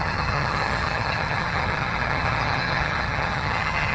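Wind rumbling on the microphone: a steady, fluttering low rumble with an even hiss above it.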